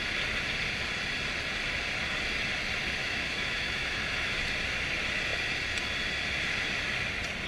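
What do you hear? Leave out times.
Honda CRF250L's single-cylinder four-stroke engine running at steady trail speed under a constant rush of wind over a helmet-mounted camera microphone.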